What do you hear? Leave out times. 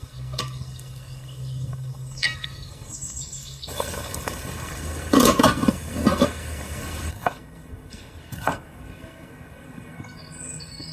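Kitchen knife cutting peeled potatoes on a wooden cutting board.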